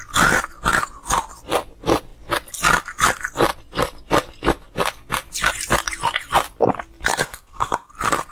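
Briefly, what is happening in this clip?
Close-miked crunching of ice chunks being bitten and chewed: dense, irregular crackling crunches, one after another, with mouth noises between them.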